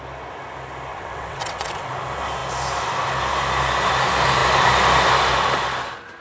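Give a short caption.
Red diesel multiple unit passing close by: a steady low diesel engine drone under rail and wheel noise that grows louder as the train approaches.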